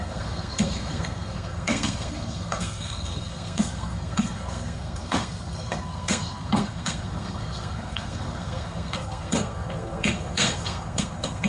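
Long-handled metal spoon clinking and scraping against a stainless steel pot while stirring chunks of pork, in irregular knocks with the loudest cluster about nine and a half to ten and a half seconds in, over a steady low hum.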